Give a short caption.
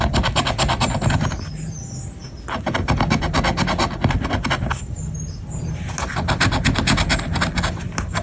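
A coin-shaped scratcher scraping the coating off an instant lottery scratch-off ticket in rapid back-and-forth strokes. It comes in four bursts with short pauses between them.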